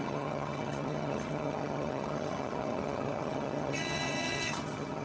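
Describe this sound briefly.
Train running, heard from the driver's cab: a steady rumble and rolling noise of wheels on rail.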